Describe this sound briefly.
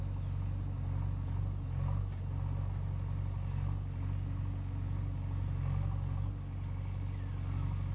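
JCB 3DX Eco backhoe loader's diesel engine running steadily under working load.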